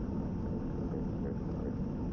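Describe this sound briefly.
Steady rumble of wind and tyre noise on a camera riding on a road bicycle.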